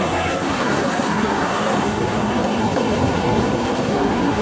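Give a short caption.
Bobcat T590 tracked skid steer's turbocharged Kubota V2607 four-cylinder diesel running steadily as the machine drives across gravel.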